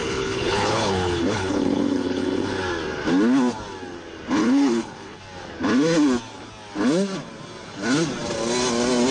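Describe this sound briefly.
Two-stroke motocross bike engine being ridden.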